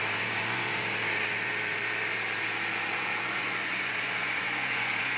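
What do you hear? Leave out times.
Corded electric jigsaw cutting through a sheet of plywood, its motor running steadily.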